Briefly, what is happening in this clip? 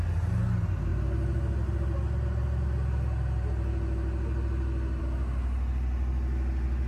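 Off-road rock crawler's engine running at low revs on a rock climb, heard from inside the cab as a deep, steady rumble.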